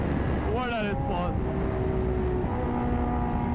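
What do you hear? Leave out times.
Kawasaki H2R's supercharged inline-four engine pulling hard at highway speed under wind rush. Its note climbs slowly and falls back sharply several times as the rider eases off or changes gear.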